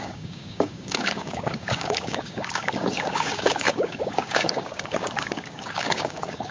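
A plastic toy elephant being swished and sloshed through a tub of muddy water, with a run of irregular splashes and knocks of plastic.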